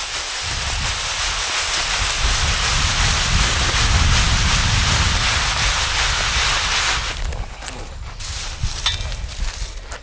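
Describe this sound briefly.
Dry bean pods and chaff rustling and crackling as they are shaken and tossed in a round woven winnowing sieve. This is hand winnowing of threshed beans, the beans settling while the chaff lifts away. It comes in several long bouts of shaking with short pauses between them.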